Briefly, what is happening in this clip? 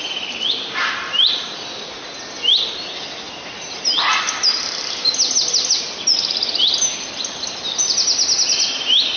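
Birdsong: several small birds chirping and trilling, with short rising calls and quick rattling trills, over a soft steady background hiss.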